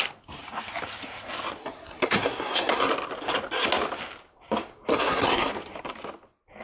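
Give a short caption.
Irregular knocks, clatter and scraping of parts and tools being moved and set down.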